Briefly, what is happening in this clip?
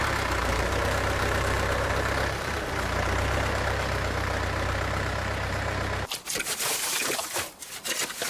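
Ford farm tractor's diesel engine running steadily.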